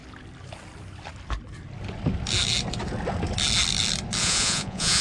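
Low wind rumble on the microphone aboard a drifting boat, then from about halfway a series of loud, high hissing bursts with short breaks between them.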